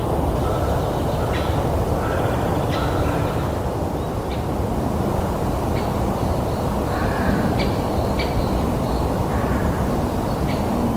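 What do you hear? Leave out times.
Wild birds giving short scattered calls over a steady low background rumble in a spruce forest.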